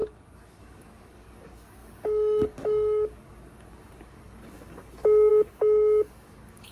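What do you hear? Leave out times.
Mobile phone call ringback tone, the double-ring pattern.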